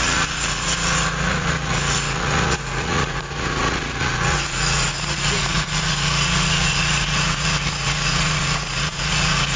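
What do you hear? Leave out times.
Electric arc welding of a threaded steel socket onto a steel pipe, the arc running continuously over a steady low machine hum and a high steady whine.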